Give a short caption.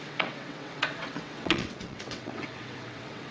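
Tapping and knocking on the metal parts of an FW6AEL automatic transmission as it is worked apart.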